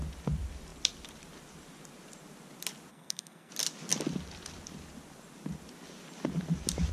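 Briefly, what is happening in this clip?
Small twigs being snapped off snowy brush by hand to gather tinder: scattered sharp cracks and rustles, with a few low muffled thumps in between.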